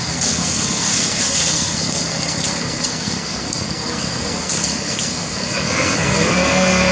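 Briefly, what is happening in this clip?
A motor engine running in the background.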